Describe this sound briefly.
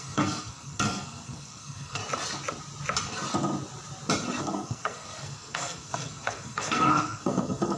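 Sumenep shallots frying in oil in a large aluminium wok, a steady sizzle under the irregular scrapes and clinks of a metal spatula stirring them against the pan.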